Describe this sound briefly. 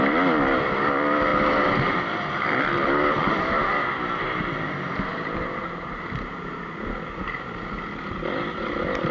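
2014 Honda CRF250's single-cylinder four-stroke engine revving up and down as it is ridden hard through a motocross track, heard close up from the rider's helmet. A few sharp knocks come through.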